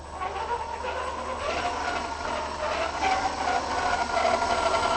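Axial SCX10 II RC crawler driving on carpet: its electric motor and gearbox whir with a whine that steps up in pitch about two seconds in. The whine grows louder as the truck comes close.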